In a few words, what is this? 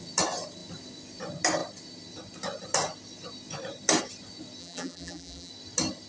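spoon in pot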